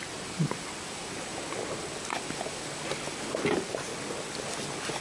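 Two dogs biting and mouthing an apple, giving a few scattered crunches and knocks, with a cluster of them about three and a half seconds in.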